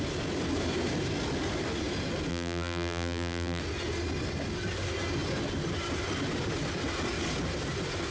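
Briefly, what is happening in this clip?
Loaded coal hopper cars of a freight train rolling steadily past on the rails: continuous wheel-on-rail noise with a few clicks of wheels over rail joints.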